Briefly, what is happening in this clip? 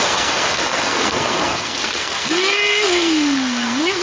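Steady wash of shallow sea water lapping around the shore and a wading angler.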